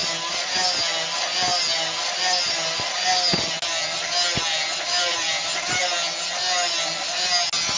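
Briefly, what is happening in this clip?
Handheld angle grinder with an abrasive disc grinding a steel machete blade, its whine wavering as the disc bears on the metal.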